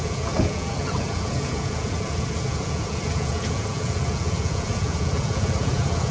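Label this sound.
mechanical hum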